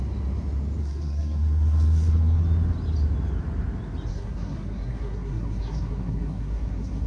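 Several songbirds singing and chirping in short high calls and trills. Underneath is a low rumble that eases off about two and a half seconds in.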